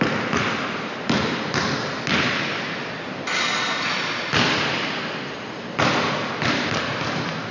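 Basketballs bouncing on a hardwood gym floor: about seven sharp separate bounces at uneven gaps of around a second, each ringing out in the echo of a large gym.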